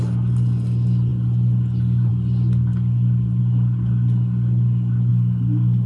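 A steady low hum, with faint chewing on top of it.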